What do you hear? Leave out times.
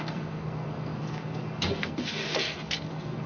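Grabber tools rummaging through trash in a metal dumpster: irregular knocks, clatter and rustling of bags and cardboard, over a steady low hum.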